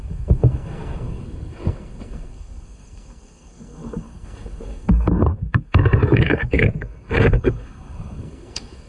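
Handling noise from a small camera being picked up, moved over an engine block and set back down: a low rumble with rubbing and irregular knocks, and a run of louder knocks and scrapes between about five and a half and seven and a half seconds in.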